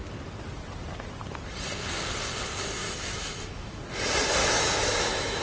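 A person breathing slowly and deeply: two long, hissing breaths, the first about two seconds in and a louder second one just after four seconds.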